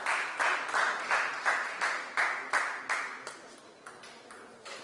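Small crowd of spectators clapping in a steady, even rhythm, about three claps a second, dying away about three and a half seconds in.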